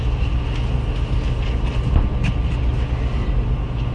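Steady low hum of room noise, with one sharp knock about two seconds in and a fainter tick just after.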